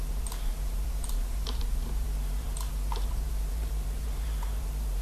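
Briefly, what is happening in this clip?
A computer mouse clicking again and again at an uneven pace, selecting one item after another, over a steady low hum.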